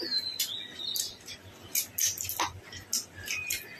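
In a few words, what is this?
bird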